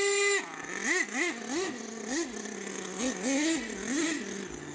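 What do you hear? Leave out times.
HPI Savage X 4.6 nitro RC monster truck's small two-stroke nitro engine, buzzing through repeated full-throttle runs.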